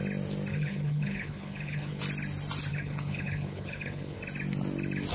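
Tropical forest insects calling: a steady high buzz with a short pulsed chirp repeating about twice a second. Footsteps and rustling in the leaf litter and undergrowth come in near the end.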